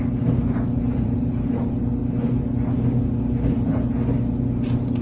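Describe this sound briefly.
Steady low hum.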